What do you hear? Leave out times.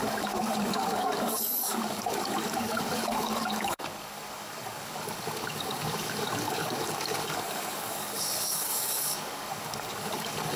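Scuba regulator breathing underwater.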